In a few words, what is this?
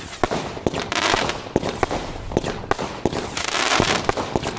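firework cake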